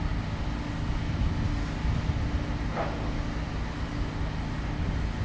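Steady low rumble of street traffic, with a faint steady hum that stops a little past halfway, where a brief high sound falls away.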